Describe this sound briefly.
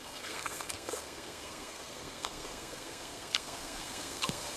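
Close-up eating sounds: biting into and chewing the charred skin and meat of a grilled pig head, with many sharp crunching clicks and several louder bursts of tearing and crunching.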